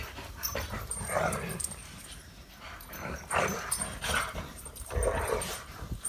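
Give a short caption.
Two lurchers play-fighting, giving several short bursts of dog noises.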